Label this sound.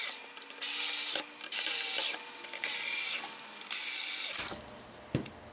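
electric screwdriver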